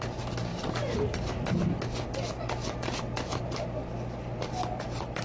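A deck of oracle cards being shuffled by hand: a run of faint, quick, irregular flicks and clicks of the cards.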